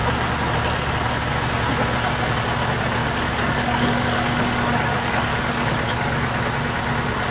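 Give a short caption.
Flatbed tow truck's engine running at a steady idle while the bed is tilted into a loading ramp; a steady low hum.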